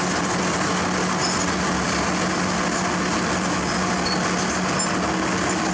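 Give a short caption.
Kobelco SK200 excavator's diesel engine running steadily under load as the machine crawls onto a self-loader truck's deck, with the rumble and clank of its steel tracks and a few sharp knocks.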